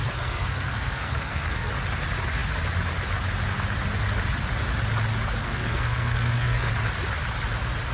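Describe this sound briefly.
Steady rushing and splashing of a small waterfall spilling down a stone wall into a lily pond, with a low rumble underneath.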